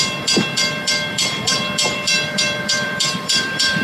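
Railroad grade-crossing bell ringing rapidly, about three strokes a second, then stopping just before the end as the train clears the crossing. Underneath is a low rumble from the passenger train moving off.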